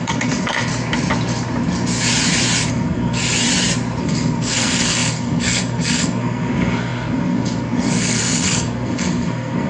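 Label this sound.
hairspray can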